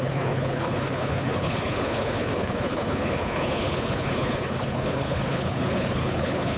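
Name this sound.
diesel locomotive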